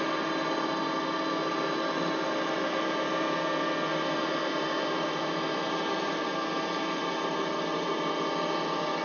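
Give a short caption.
CNC milling machine running, its spindle turning an end mill that cuts into a head of lettuce.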